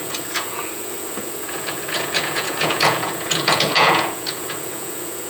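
Metal clinks and knocks as a steel bar is set into the jaws of a chuck, thickest and loudest about two and a half to four seconds in, over a steady background hum.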